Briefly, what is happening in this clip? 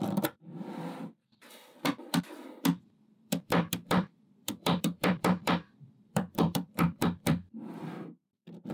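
Small neodymium magnet balls clicking and snapping together one by one as a model is built from them, with quick runs of rattling clicks.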